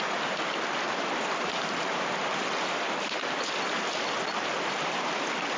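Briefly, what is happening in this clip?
Mountain stream running high with snowmelt: a steady, even rush of water, with a few faint clicks.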